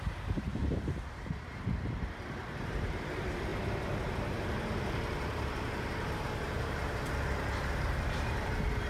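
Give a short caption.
Diesel railcar engine idling with a steady hum.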